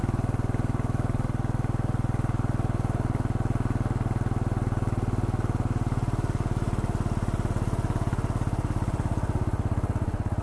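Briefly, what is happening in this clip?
Royal Enfield Bullet 500 EFI's air-cooled single-cylinder engine and exhaust running steadily under way at moderate speed.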